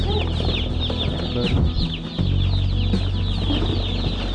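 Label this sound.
chicks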